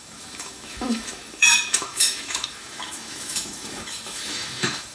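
Cutlery clinking against plates while eating: a few light clicks and one sharp, ringing clink about one and a half seconds in.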